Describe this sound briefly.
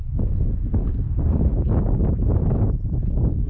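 Wind buffeting the microphone.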